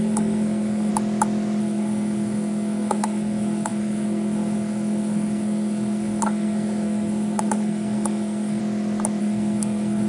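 Computer mouse button clicking about a dozen times at irregular intervals, often in quick pairs, as parts and directions are selected in CAD software. Underneath runs a steady low hum of several constant tones.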